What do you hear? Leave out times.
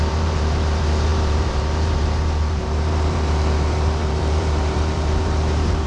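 Outboard motor driving an inflatable dinghy, running steadily at an even speed.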